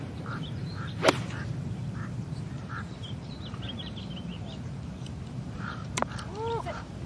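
An iron strikes a golf ball with one sharp crack about one and a half seconds in. Birds chirp and call against a steady outdoor hum, and a second, fainter click comes near the end.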